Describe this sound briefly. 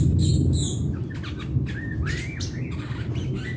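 Caged jalak rio-rio myna calling: a continuous run of short, sharp squawks, chirps and whistled notes.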